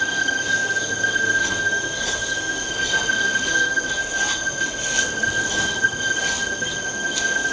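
A steady high-pitched ringing made of a few held tones, with faint soft ticks now and then.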